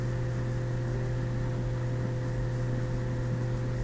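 Steady low hum with a few fainter steady tones over a faint even hiss: room tone. No taps or other distinct sounds stand out.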